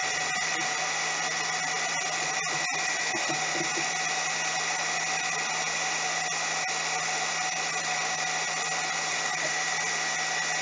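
Metal lathe running steadily with a constant whine while the cutting tool turns down a brass workpiece.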